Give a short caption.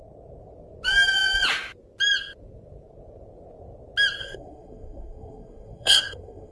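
Siberian musk deer calling.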